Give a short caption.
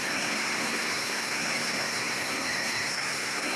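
Loud, steady machinery noise of a juice bottling line: a constant roar with a few high, steady whining tones on top.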